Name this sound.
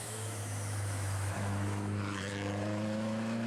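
rally car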